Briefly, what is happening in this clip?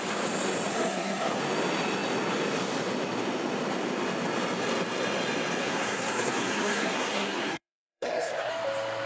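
A container freight train passing at speed: a long, continuous rumble of wagons over the rails.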